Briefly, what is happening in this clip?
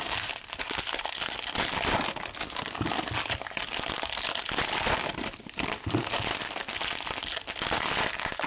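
Silver foil wrappers of trading-card packs crinkling as hands open the packs and handle the cards, in a run of irregular crackly rustles.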